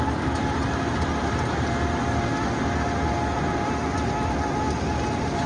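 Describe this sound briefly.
Wirtgen W 100 H cold milling machine running under load while milling asphalt, a steady loud drone of diesel engine and cutting drum with a constant whine over it, as milled asphalt pours off the conveyor into a dump truck.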